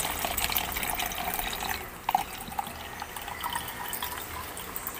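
Water poured in a thin stream from a mug into a plastic jar, trickling and dripping. It is fullest in the first two seconds, with a light tap about two seconds in, then thins to a few drips.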